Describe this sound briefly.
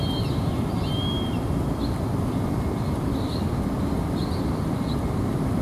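Steady low rumble of urban background noise.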